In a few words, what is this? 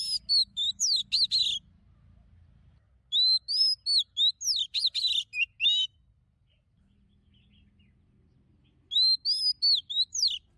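magpie-robin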